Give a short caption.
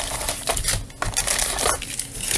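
A Panini Phoenix football card box being opened and its foil-wrapped packs handled.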